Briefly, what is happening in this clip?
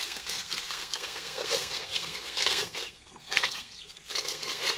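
Dry husks rustling and crackling as they are crumpled by hand and packed into a wood-fired clay stove as fire starter.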